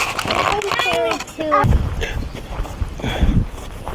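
A young child's brief wordless vocal sounds with a few sharp clicks and knocks, then low, soft thumps like footsteps.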